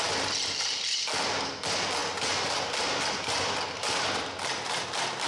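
An ensemble drumming with drumsticks on plastic stacking chairs: dense tapping and thudding strikes, settling about one and a half seconds in into an even beat of about three to four strikes a second.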